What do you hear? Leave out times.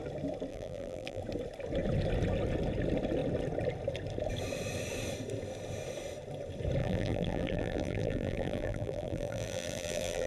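Scuba regulator breathing heard underwater.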